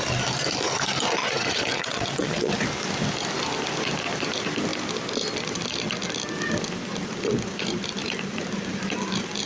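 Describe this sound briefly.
Bicycle rolling over tiled paving and asphalt, with frequent sharp rattles and clicks as it goes over the bumps, over a steady background of street noise.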